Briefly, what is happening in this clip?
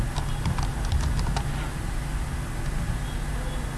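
Computer keyboard keys clicking in short, irregular runs of typing, over a steady low hum.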